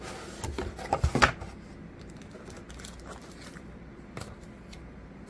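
Cardboard box being opened by hand: a quick run of scraping and knocking as the lid is pulled open, loudest about a second in, then lighter rustling and tapping as the paper pamphlet and plastic-wrapped contents are handled.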